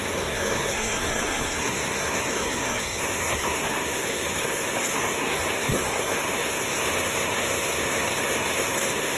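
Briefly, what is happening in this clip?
Steady rushing hiss, even from low to high pitch, with a few faint knocks.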